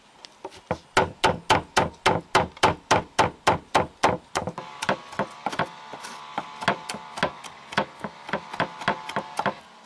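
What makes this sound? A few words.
wood strikes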